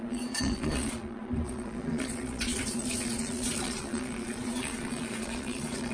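A couple of knocks near the start, then from about two seconds in, water runs steadily from a kitchen tap into the sink. A steady low hum sits underneath.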